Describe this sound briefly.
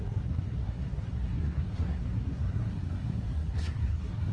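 Heavy touring motorcycles running at low speed as they weave through a cone course, a steady low rumble throughout. A few short sharp clicks sound along the way.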